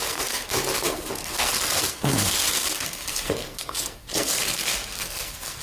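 Clear plastic wrapping crinkling and rustling as it is peeled and pulled off a rugged tablet case, uneven and loudest at the start.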